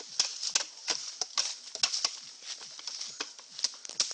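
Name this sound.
wooden dummy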